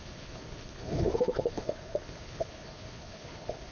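Muffled underwater gurgling picked up by a submerged camera, with a short run of bubbling pulses about a second in and a few faint ticks after.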